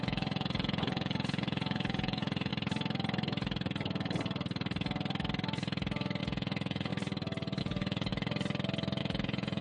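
Small gasoline engine of an outrigger banca running steadily at cruising speed, pushing the boat along.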